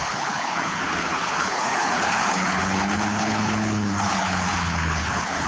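Road traffic noise, with a passing vehicle's engine hum swelling about halfway through and fading out near the end.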